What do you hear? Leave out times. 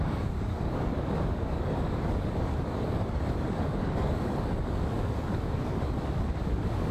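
Steady road noise inside a moving car's cabin: engine and tyres running on a wet road, loud and even, with the most weight in the low end.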